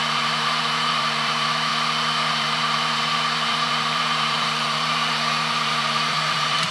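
DeWalt heat gun running steadily, its fan motor humming under a rush of blown air. About six and a half seconds in it is switched off and the motor winds down with a falling pitch.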